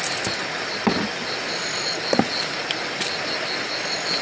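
An insect chirping in a steady, high-pitched pulsing rhythm, about four to five pulses a second. Two light knocks about one second and two and a half seconds in, from seasoning containers being handled on a wooden board.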